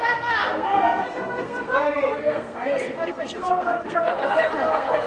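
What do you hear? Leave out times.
Many overlapping voices of players and onlookers talking and calling out at once during a small-sided football game.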